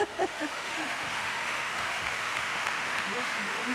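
A large congregation applauding, building up within the first second and then holding steady. A woman laughs briefly at the start.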